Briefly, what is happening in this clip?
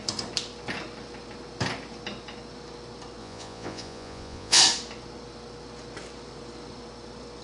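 Clicks and clinks of a valve spring compressor, valve springs, retainers and keepers being worked on a Chrysler 383 cast-iron cylinder head.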